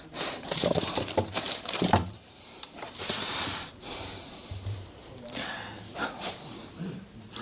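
Workbench handling noises: scattered light clicks and knocks of metal engine parts against the crankcase and bench, with a short hiss about three seconds in.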